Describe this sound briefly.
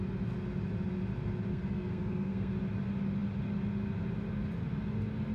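Airbus A320neo engines heard inside the cabin on the ground: a steady low hum with a drone beneath.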